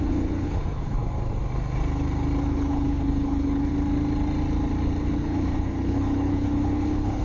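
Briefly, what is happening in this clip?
Motorcycle engine running while riding, its note steady.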